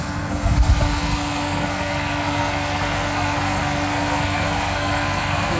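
An engine running steadily, giving a constant even hum, with a brief low bump about half a second in.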